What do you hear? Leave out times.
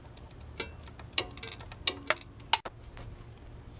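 Hand wrench working a power steering pump mounting bolt loose: a handful of sharp metallic clicks and clinks at uneven intervals, a couple of them ringing briefly.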